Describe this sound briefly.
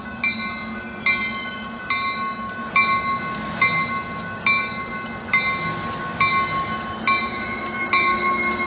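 Coaster commuter train rolling into the station and slowing.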